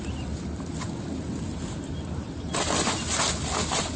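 A burst of rustling and crackling in dry grass and a fishing net as they are handled, starting about two and a half seconds in and lasting a second and a half.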